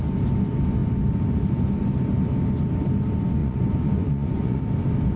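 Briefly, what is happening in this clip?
Cabin noise aboard an Airbus A350-900 taxiing.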